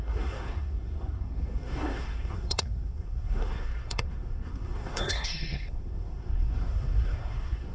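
Small sea waves washing on the beach in repeated swells, over a low wind rumble on the microphone. Two pairs of sharp clicks come near the middle, and a short metallic ring, the loudest sound, follows just after.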